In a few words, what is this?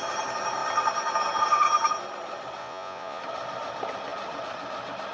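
drill press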